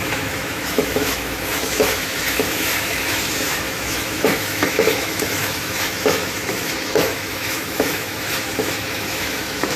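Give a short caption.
Wooden spatula stirring thick lauki halwa (grated bottle gourd) in a kadhai, knocking and scraping against the pan at irregular intervals over a steady sizzle.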